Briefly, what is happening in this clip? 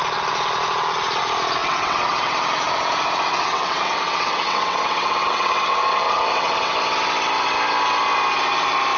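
Small two-stroke engine of a motorized bicycle kit running steadily at idle, its pitch wandering slightly up and down.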